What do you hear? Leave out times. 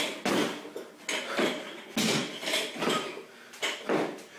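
Barbell loaded with rubber bumper plates (185 lb) set down and dropped on the floor during power cleans: a run of knocks and thuds.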